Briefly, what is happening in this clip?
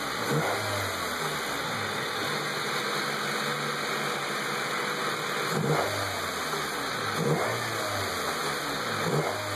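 Honda D16Z6 1.6-litre SOHC VTEC four-cylinder engine idling steadily.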